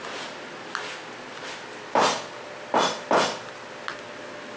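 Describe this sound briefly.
Hand tools and a steel ruler handled on a wooden workbench, making scattered clicks and knocks.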